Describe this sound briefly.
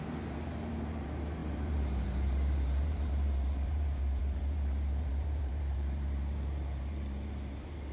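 Diesel engine of a Luna AT 80/41 all-terrain crane running at raised revs, a steady deep drone, as it powers the hydraulics that telescope the boom out.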